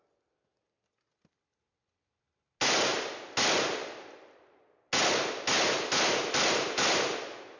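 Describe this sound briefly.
Semi-automatic M1A (M14-type) rifle in .308 firing.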